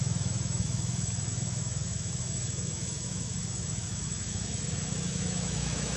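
Steady low drone of an engine running, with a thin, steady high whine above it.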